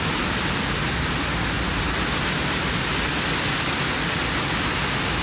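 Steady rain and wind in a storm, an even hiss, with one brief low thump just after the start.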